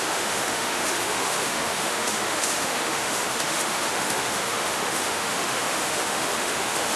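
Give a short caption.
Steady rain on a window: an even hiss of rainfall with many scattered sharp drop ticks.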